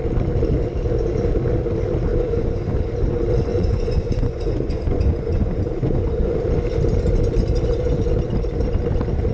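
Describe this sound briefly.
Wind rushing over the microphone of a camera mounted on a Brompton folding bike ridden at racing speed, with road rumble from its slick tyres on tarmac and a steady hum.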